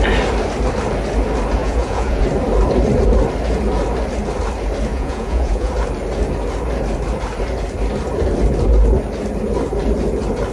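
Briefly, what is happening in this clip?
A painting spinner turning with a wet poured canvas on it, giving a steady low rumble.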